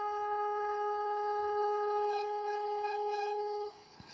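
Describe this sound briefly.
Howrah Rajdhani Express passing at high speed.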